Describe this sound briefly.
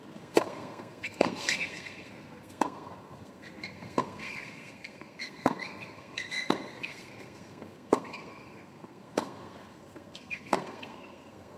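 A long tennis rally on a hard court.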